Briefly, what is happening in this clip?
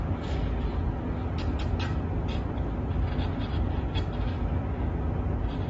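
Drawing tool scratching in short, irregular strokes across stone-paper sketchbook pages during figure sketching, over a steady low room hum.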